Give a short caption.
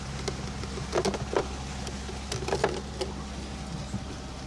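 Beta 38 three-cylinder marine diesel running steadily at about 2400 RPM, driving the boat.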